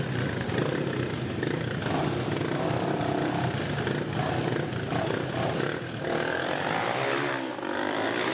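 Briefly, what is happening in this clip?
Several Honda CRF dirt bikes revving hard as they circle inside a steel-mesh globe of death, their engines running together without a break.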